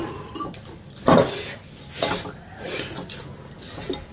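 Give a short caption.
Metal forks clinking and scraping against ceramic bowls while noodles are eaten.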